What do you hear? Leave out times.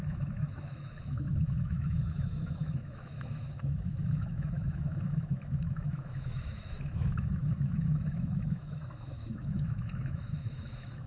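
Scuba diver breathing through a regulator underwater.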